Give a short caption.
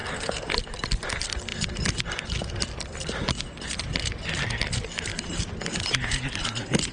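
Footsteps on concrete walkways, heard through a chest-mounted GoPro that knocks and jostles with each stride.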